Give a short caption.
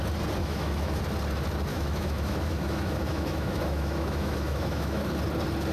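Engine of narrow-gauge forest railway locomotive No. 142 running steadily under way, a loud, even low hum heard from inside the cab.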